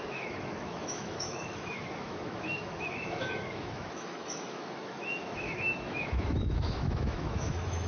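Birds chirping in short repeated calls over a steady outdoor noise bed, with a brief low rumble about six and a half seconds in.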